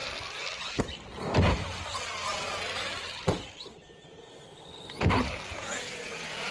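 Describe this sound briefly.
Brushless motor of an Arrma Granite 3S BLX RC monster truck whining, rising and falling in pitch as the truck speeds up and slows, over and over. Many sharp thumps and knocks are scattered throughout.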